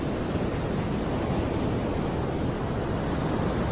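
A steady rushing noise, like surf or wind, without pitch or rhythm and at an even level throughout.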